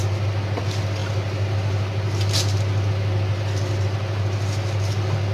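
Wooden spatula stirring chopped cabbage in a stainless steel pot, with a couple of brief scrapes against the pot, over a steady low hum.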